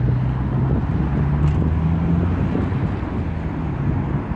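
A vehicle engine running, its pitch rising a little about halfway through and then fading near the end, with wind buffeting the microphone.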